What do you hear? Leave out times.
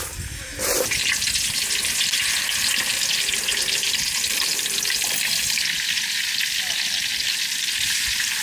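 Marinated whole fish shallow-frying in hot oil in a wide pan, a steady sizzle with dense crackling.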